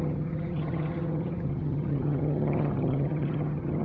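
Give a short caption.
Vintage propeller fighter plane's piston engine droning steadily in flight, with slight swells in level.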